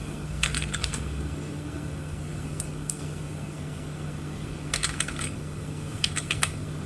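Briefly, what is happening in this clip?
Computer keyboard keys being typed in three short bursts of quick clicks, with a few single key clicks between, faint over a low steady hum.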